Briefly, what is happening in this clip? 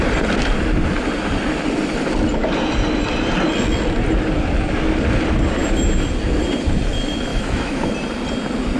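Mountain bike descending a rocky dirt singletrack: a steady rumble of tyres over dirt and stones, with the bike rattling and knocking over bumps and wind on the microphone.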